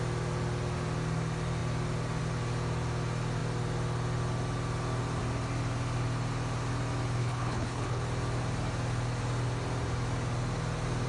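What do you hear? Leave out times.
Inboard engine of a Lyman wooden cabin boat, heard from inside the cabin, running under way with water and wind rushing past the hull.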